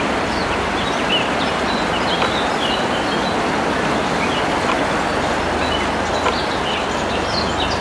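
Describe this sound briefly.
Forest ambience: a steady rush of wind through the treetops, with small birds chirping faintly now and then.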